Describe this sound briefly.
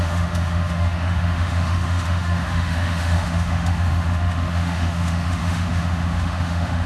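Yanmar rice combine harvesters' diesel engines running steadily under harvesting load, a continuous low drone with a steady hum.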